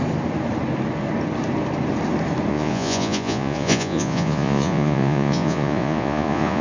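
Metal-framed folding lawn chair tipping over and collapsing, a quick cluster of clicks and a knock about three and a half seconds in, over the steady hum and hiss of old camcorder sound.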